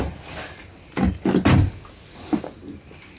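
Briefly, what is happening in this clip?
Plastic canister being handled and set down on a metal workbench.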